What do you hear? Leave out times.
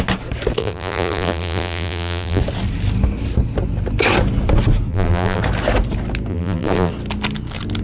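Wrapping torn off a box of 2020 Panini Certified football cards and crinkled by hand.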